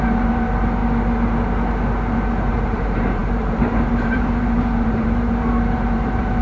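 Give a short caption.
Moving electric airport train heard from inside the passenger cabin: a steady running rumble with a constant hum.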